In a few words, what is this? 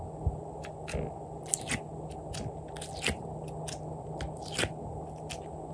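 slime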